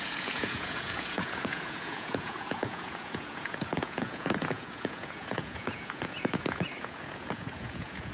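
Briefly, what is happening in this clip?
Steady rain hiss with sharp taps of individual drops.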